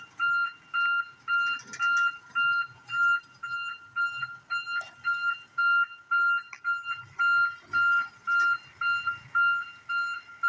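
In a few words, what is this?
reversing alarm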